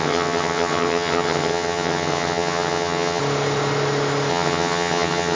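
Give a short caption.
Race car engine heard from inside the cockpit under full racing load, its pitch climbing and stepping at gear changes.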